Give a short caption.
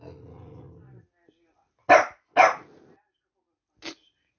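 Staffordshire bull terrier puppy barking.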